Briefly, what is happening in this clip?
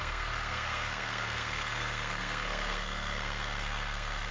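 Cordless reciprocating saw cutting through a wooden railing post, freehand.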